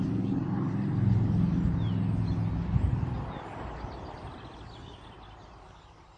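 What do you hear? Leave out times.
A large flock of birds chattering and chirping all together in a tree.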